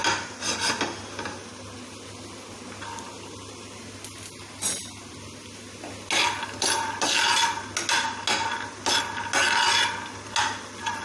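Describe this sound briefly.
Peanuts being stirred in a dry nonstick pan with a spatula while they roast, rattling and scraping against the pan in bursts.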